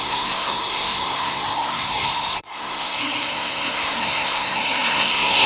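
Hand-held hair dryer blowing steadily on a wet cocker spaniel puppy. The sound cuts out for an instant about two and a half seconds in, then comes back and grows a little louder.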